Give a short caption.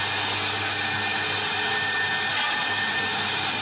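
CNC router spindle running steadily while its small bit carves a workpiece turned on the rotary axis, a constant machining noise with a low hum underneath.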